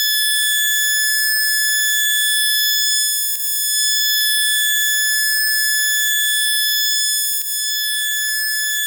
Sound effects > Objects / House appliances
Electromagnetic Field Recording of Christmas Tree LED #002 Long
Electromagnetic field recording of a Christmas Tree LED (Light Emitting Diode). This is a longer recording capturing the whole lighting sequence. Electromagnetic Field Capture: Electrovision Telephone Pickup Coil AR71814 Audio Recorder: Zoom H1essential
christmas, coil, electric, electrical, electromagnetic, field, field-recording, LED, light, Light-Emitting-Diode, lighting, magnetic